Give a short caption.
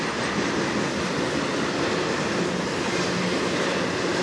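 Freight train autorack cars and flatcars rolling past at speed: a steady rumble and clatter of steel wheels on the rails.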